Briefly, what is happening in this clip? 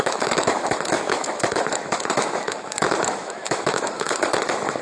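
Fireworks display.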